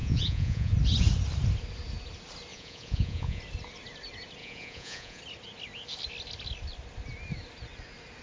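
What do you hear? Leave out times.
Small birds chirping and twittering throughout.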